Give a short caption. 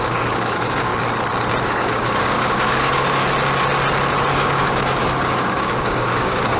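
KTM 1050 motorcycle's V-twin engine running at a steady, even pace under way.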